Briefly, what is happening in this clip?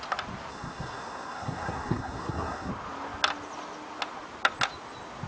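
Handling noise on a handheld camcorder: scattered small clicks and taps at irregular intervals over a light steady hiss.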